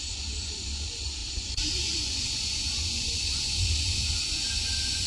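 A steady, high-pitched chorus of insects droning in the surrounding vegetation, with a faint low rumble underneath. The chorus gets louder about one and a half seconds in.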